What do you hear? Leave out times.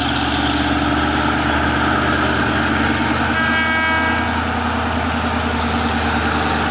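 Diesel locomotive hauling a passenger train approaching, its engine growing louder with a high whine that rises in pitch.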